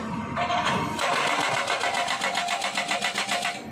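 Hydraulic rock breaker on a Kobelco SK200 excavator hammering rock: a fast, even run of blows, about ten a second, starts about a second in and stops just before the end, over the excavator's running diesel engine.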